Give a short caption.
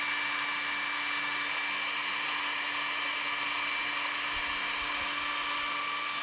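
Spindle of a home-built CNC router running steadily while its bit mills a pocket into a wooden board.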